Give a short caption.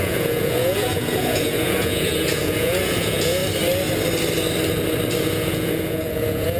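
Arctic Cat F5 Sno Pro snowmobile's two-stroke twin engine running at low speed, heard from on the sled. Its pitch rises and falls a little with the throttle.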